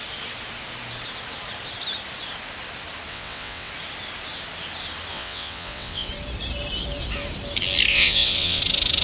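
Evening bush ambience: insects trilling steadily with small birds chirping now and then. Near the end the insect trill stops, a low rumble comes up, and a louder bird call lasts about a second and a half.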